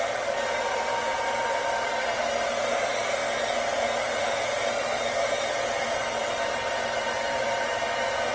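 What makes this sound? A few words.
hair dryer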